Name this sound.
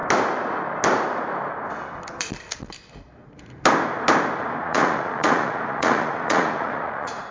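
pistol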